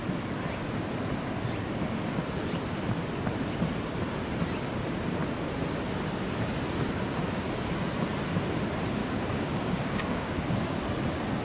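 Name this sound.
rushing noise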